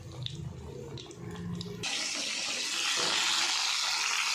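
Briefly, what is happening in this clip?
Batter-coated drumstick pieces deep-frying in hot oil, sizzling with scattered pops.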